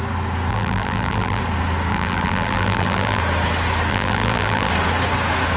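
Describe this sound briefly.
Steady engine hum of a motor vehicle running, with a pack of road racing bicycles passing close.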